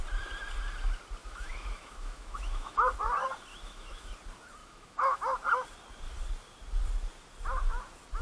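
Dogs barking in three quick runs of three or four short barks, under an uneven low rumble.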